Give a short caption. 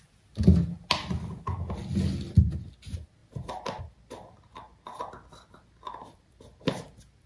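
Small plastic cosmetic cream jar being handled on a dressing table: an irregular run of knocks, clicks and rustles as it is picked up, opened and set down.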